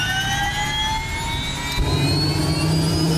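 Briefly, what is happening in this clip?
Helicopter turbine engine spooling up, a whine rising steadily in pitch.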